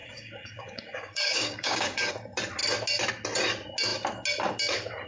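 Steel ladle scraping and clinking against the bottom of an aluminium pressure cooker, stirring raisins frying in ghee. A quick run of short strokes, about three a second, starts about a second in.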